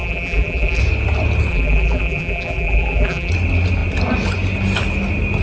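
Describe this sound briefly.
Crickets chirping in a steady, unbroken high trill over a low hum.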